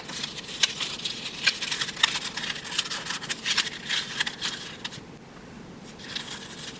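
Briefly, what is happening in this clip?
Small handling noises on a tabletop.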